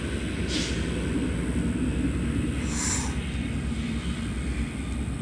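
Steady low outdoor rumble with two brief hisses, about half a second in and about three seconds in.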